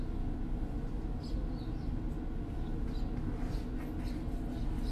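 Meitetsu 6000 series electric train standing at a station before departure: the steady low hum of its onboard equipment, with short high chirps scattered through it.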